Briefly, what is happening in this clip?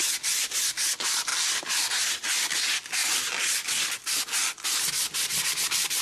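280-grit sandpaper wrapped around a steel axle halfshaft, rubbed by hand in quick, even back-and-forth strokes to take off paint left after chemical stripping and prepare the shaft for paint.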